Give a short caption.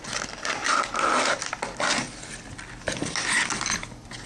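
Packaging handled by hand.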